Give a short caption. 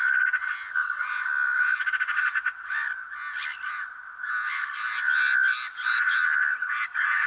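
A dense chorus of animal calls, many overlapping and calling continuously.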